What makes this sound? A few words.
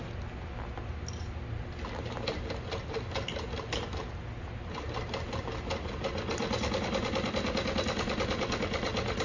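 sewing machine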